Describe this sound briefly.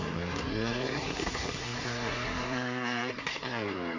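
Turbocharged Toyota Aygo accelerating hard.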